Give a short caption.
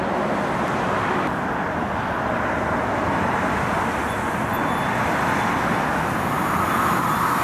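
Steady noise of autobahn traffic, from lorry engines and tyres rolling on the road.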